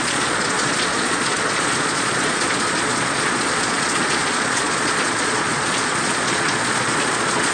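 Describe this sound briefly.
Steady rain falling on stone paving and the street, a continuous even hiss of drops.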